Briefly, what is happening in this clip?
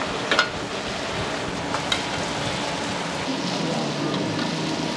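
Noodles sizzling as they fry in hot oil in a carbon-steel wok over a charcoal fire.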